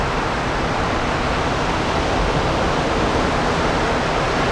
Cleveland Way, Whitby, UK - incoming tide on a slipway ...
incoming tide on a slip way ... SASS ... background noise ... footfall ... dog walkers etc ...